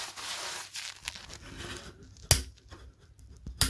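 Rustling handling noise, then two sharp clicks a little over a second apart.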